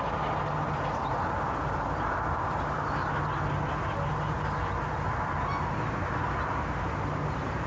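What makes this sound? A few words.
road traffic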